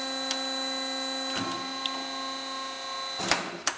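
Behringer HBP 263A automatic horizontal metal-cutting band saw running in its automatic cycle, a steady machine hum with several fixed pitches. A few light clicks come through it, and two louder clunks near the end.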